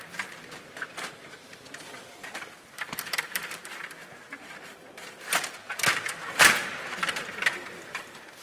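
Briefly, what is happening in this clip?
Stiga table hockey game in play: the metal rods rattling and the plastic player figures and puck clacking in a series of irregular sharp clicks and knocks.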